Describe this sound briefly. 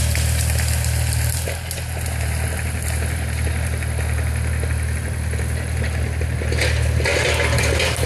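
An engine running at a steady low drone.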